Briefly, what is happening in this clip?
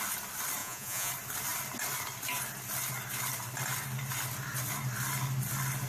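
Spatula stirring makhana (fox nuts) frying in ghee in a steel pot: scrapes and sharp clicks against the pot.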